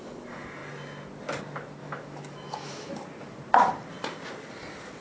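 A few light knocks and taps over a faint low hum of room tone, with one louder knock about four seconds in.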